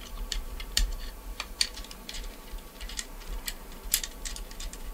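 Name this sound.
small parts handling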